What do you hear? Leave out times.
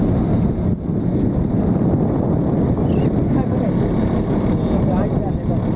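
Fishing boat's engine running with a steady low drone, and men's voices talking indistinctly over it.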